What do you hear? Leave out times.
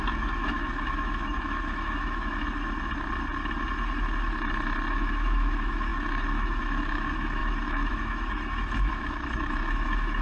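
Open-cockpit race car's engine running steadily with a heavy low rumble.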